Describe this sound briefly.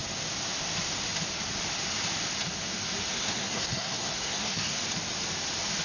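Steam locomotive venting steam with a loud, steady hiss.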